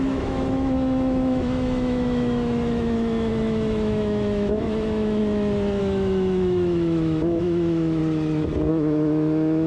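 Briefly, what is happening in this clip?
Kawasaki ZX-25R's inline-four engine at high revs, heard from the rider's seat at speed over wind noise.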